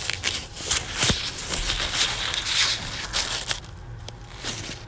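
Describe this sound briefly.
Paper rustling and tearing in irregular bursts, with sharp crinkling spikes.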